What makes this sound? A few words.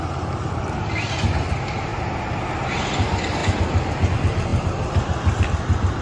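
street traffic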